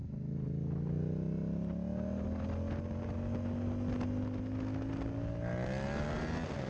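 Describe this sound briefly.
Yamaha MT-07's parallel-twin engine running through a Mivv Delta Race exhaust while being ridden.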